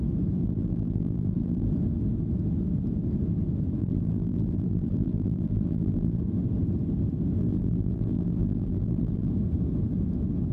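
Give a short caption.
Boeing 737-900's CFM56 jet engines and rolling landing gear heard from inside the cabin as the airliner moves along the ground: a loud, steady low rumble.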